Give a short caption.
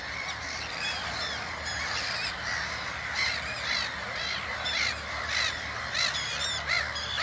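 A breeding colony of black-headed gulls calling.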